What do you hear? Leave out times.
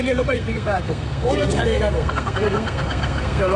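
Men's voices talking over a steady low rumble of a nearby idling vehicle engine.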